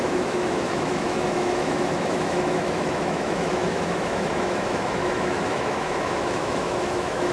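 Boeing 767-300ER's twin turbofan engines running as the airliner taxis: a steady, even jet drone with a faint steady hum running through it.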